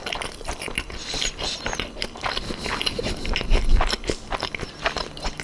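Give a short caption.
Sushi being chewed close to a microphone: a continuous run of fine, wet clicking mouth sounds.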